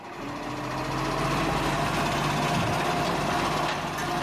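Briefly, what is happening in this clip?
Garbage truck's diesel engine running, its pitch rising and falling.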